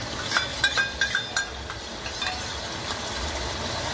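Onion-tomato masala sizzling in an aluminium karahi as yogurt is stirred in with a metal spoon, which clinks against the pan several times about half a second in.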